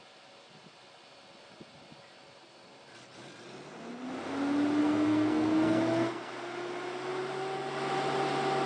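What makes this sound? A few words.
piston engine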